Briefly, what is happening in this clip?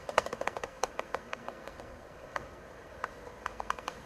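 Lenovo ThinkPad T15 trackpad buttons clicked rapidly and over and over. The refitted button is being pressed repeatedly to check that it springs back up and no longer sticks.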